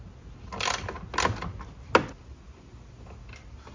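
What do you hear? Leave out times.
Irregular small metal clicks, taps and short scrapes as screws and a hood-strut bracket are handled and driven in with an Allen key.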